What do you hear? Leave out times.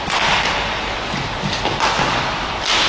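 Badminton rackets striking a shuttlecock in a rally.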